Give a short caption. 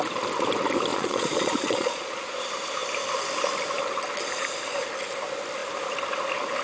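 Scuba regulators heard underwater.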